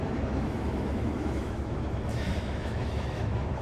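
A steady, low mechanical hum and rumble, like machinery running, with a brief soft hiss or rustle about two and a half seconds in.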